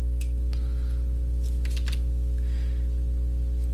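A few scattered computer keyboard and mouse clicks over a steady low electrical hum from the recording setup.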